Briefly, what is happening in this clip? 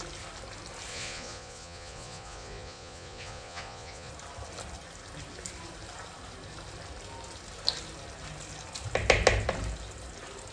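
Mustard-sauce fish curry simmering softly in a frying pan while pieces of fried branzino are laid into the sauce.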